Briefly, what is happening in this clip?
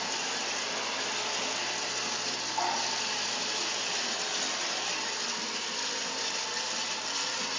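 Large circular saw ripping lengthwise through a heavy rough-sawn timber for a new wooden boat keel, the blade cutting steadily with a broad whine.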